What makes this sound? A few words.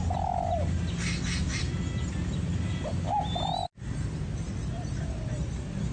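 dove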